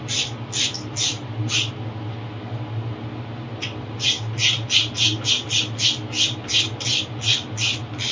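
A clamp being tightened around a well pipe with a hand tool, its screw rasping in short scratchy strokes. They come about two a second, pause for about two seconds, then resume faster at about four a second.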